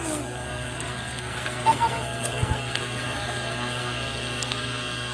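A steady low hum runs throughout. Faint brushing sounds and a soft thump come about halfway through.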